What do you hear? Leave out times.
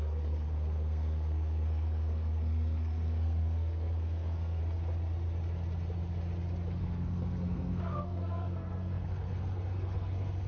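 Heavy truck's diesel engine droning steadily, heard inside the cab while driving.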